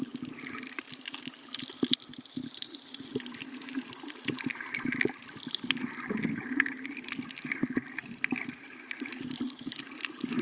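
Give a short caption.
Underwater water noise picked up by a camera in a waterproof housing: gurgling and sloshing with scattered clicks.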